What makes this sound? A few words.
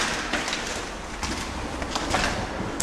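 footsteps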